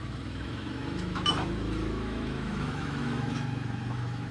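Steady low motor hum, with a single sharp click about one and a half seconds in.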